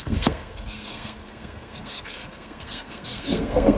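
Dry-erase marker writing on a whiteboard: a few faint, short scratchy strokes, with one sharp click about half a second in.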